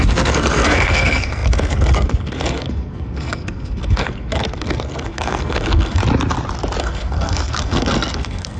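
Plastic biscuit packet crinkling as it is handled, with scattered crackles and light clicks; loudest in the first two seconds.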